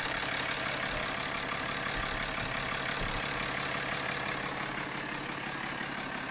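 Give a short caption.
Ram pickup's turbo-diesel engine idling steadily on fresh oil and a new filter, running smoothly.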